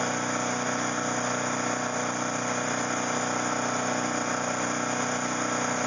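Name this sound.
boat engine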